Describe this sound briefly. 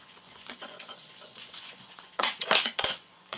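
Tools and boards handled on a wooden workbench: irregular clicks, taps and clatter.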